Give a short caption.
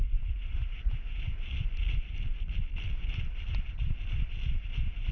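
Heavy wind buffeting on the microphone of a camera strapped to a running whippet's back, with a steady hiss and a rapid, uneven run of low thuds from the dog's strides on sand.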